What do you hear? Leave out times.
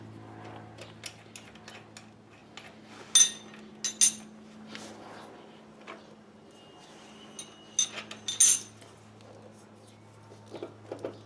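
Metal clicks and clinks of nuts and a wrench being worked on the threaded height-adjusting bolt of an industrial sewing machine's clutch motor.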